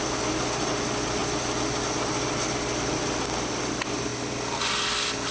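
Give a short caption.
Drill press running steadily with a Forstner bit boring a bearing pocket into a wooden plate.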